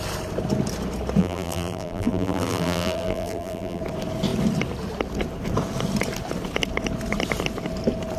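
Small fishing boat at sea with its motor running as a steady hum, wind on the microphone, and scattered knocks and clicks of gear on the boat.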